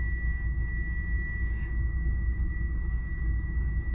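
Mercedes-Benz Actros truck's diesel engine idling, a steady low rumble heard from inside the cab, with a thin steady high-pitched tone running over it.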